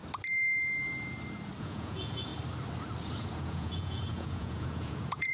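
Steady rushing noise of wind and floodwater on a phone microphone. It is broken twice, near the start and near the end, by a brief dropout, a quick rising chirp and a single high steady beep lasting about a second.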